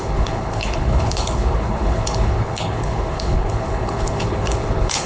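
Small plastic sachet of chicken oil being worked open by hand: a run of short, irregular crinkles and crackles, with a sharper tear about five seconds in.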